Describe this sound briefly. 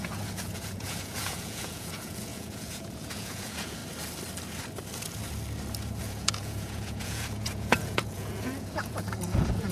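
Rustling and clicking of a cardboard food box and plastic gloves as food is handled, over a low steady hum inside a car.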